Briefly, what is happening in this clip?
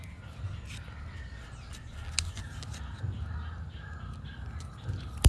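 Forest ambience with a steady low rumble.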